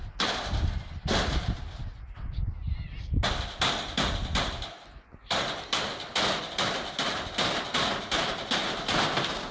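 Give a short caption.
A rapid run of sharp knocks and cracks.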